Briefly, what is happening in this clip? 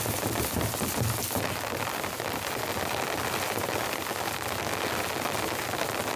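Heavy rain falling steadily: a dense, loud patter of drops.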